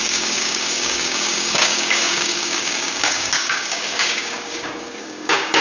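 Melted butter sizzling and crackling in a hot frying pan, a steady hiss that thins out toward the end. A few sharp knocks come close together near the end.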